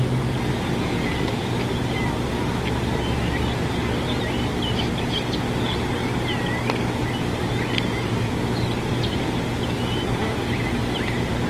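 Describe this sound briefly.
Wild birds calling in short, scattered chirps and twitters over steady outdoor background noise, with a steady low hum underneath.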